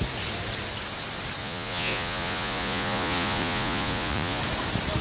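Heavy rain falling steadily in a severe storm, an even hiss of rain on the ground and surroundings.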